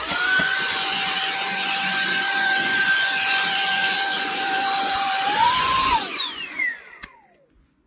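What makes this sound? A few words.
vacuum cleaner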